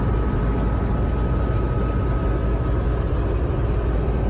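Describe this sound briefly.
Massey Ferguson 860 combine running steadily while harvesting, heard from inside the cab: a constant low engine rumble with a faint steady whine above it.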